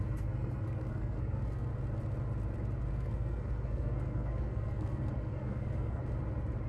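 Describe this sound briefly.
A Maruti Suzuki Swift heard from inside the cabin while cruising near top speed, about 150 km/h at around 3,000–3,500 rpm. A heavy, steady low rumble carries a faint engine drone.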